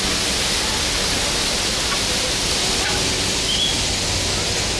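Steady, loud rushing noise with no pitch to it, with one faint short high chirp about three and a half seconds in.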